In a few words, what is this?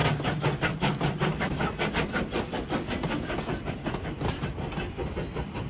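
steam train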